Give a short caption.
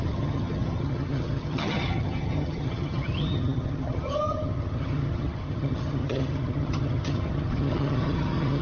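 Motorcycle engine running with a steady low hum.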